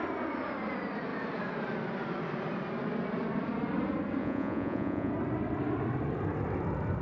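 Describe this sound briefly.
Jet noise from a three-ship formation of F-2 fighters, each with a single turbofan, passing overhead.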